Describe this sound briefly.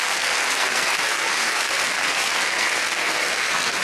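Large theatre audience applauding, a dense, steady clapping.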